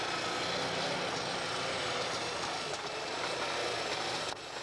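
A pulling tractor's engine running hard under load as it drags a weight-transfer sled down the track: a loud, dense, steady noise that drops off suddenly about four and a half seconds in.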